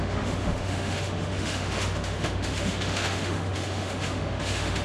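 Newspaper wrapping rustling and crinkling by hand in irregular bursts as a package is unwrapped, over a steady low hum.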